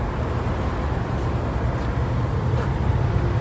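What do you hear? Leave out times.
Steady outdoor background noise: a low rumble and hiss with no distinct event.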